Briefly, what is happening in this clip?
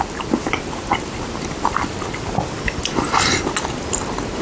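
Close-up mouth sounds of a man chewing a mouthful of rehydrated freeze-dried beef and pasta.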